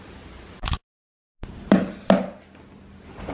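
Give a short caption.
Kitchen handling sounds of a ceramic bowl and food containers on a countertop.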